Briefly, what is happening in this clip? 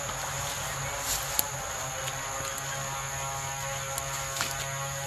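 A steady low hum with a thin, steady high-pitched whine above it, unchanging throughout, with a few faint ticks.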